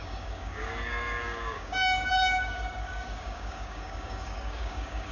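Distant locomotive horn on an approaching train: a lower wavering note about half a second in, then a higher steady note for about a second, over a steady low rumble.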